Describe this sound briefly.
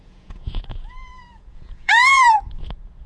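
Domestic cat meowing several times.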